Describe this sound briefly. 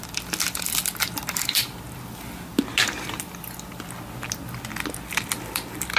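Close-miked chewing and mouth sounds of someone eating king crab, with scattered sharp clicks and cracks as the crab shell is handled and the meat pulled apart by hand.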